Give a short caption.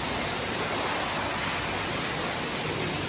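High-pressure car-wash wand spraying water onto a minivan's wheel and body: a steady hiss of spray that rises and falls slightly as the jet moves.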